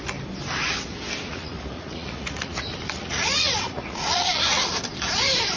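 Clear plastic wrapping sheet crinkling as hands move over it. In the second half, three short calls rise and fall in pitch.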